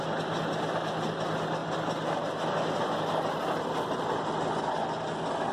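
Tractor-driven round baler running steadily while baling paddy straw: a continuous dense mechanical noise over a steady low engine hum.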